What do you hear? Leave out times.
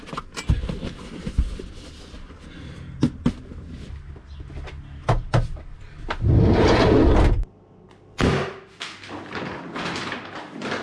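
A campervan's sliding side door rumbles open.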